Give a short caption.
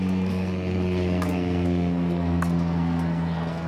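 Paddles knocking a tethered speedball back and forth.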